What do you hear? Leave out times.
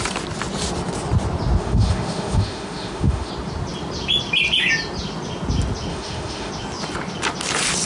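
Clear plastic zip bag of pressure-washer gun fittings being handled and crinkled, with scattered clicks and knocks as brass fittings and plastic parts are picked up and set down on the table.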